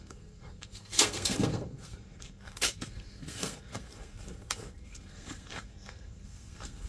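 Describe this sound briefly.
Round-point shovel digging in soil.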